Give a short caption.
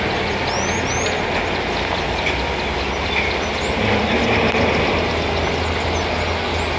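Riverside outdoor ambience.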